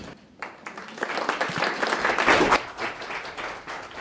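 Audience applauding: the clapping starts about half a second in, swells to its loudest past the middle, then thins out to scattered claps near the end.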